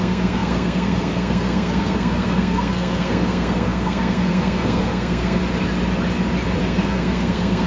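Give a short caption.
Aquarium filter pump running: a steady low hum with a constant hiss of moving water.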